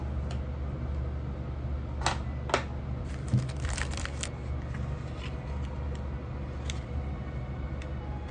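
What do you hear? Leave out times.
Clicks and small plastic-and-metal taps from handling an M.2 SSD, a PCIe expansion card and a 2.5-inch SATA enclosure.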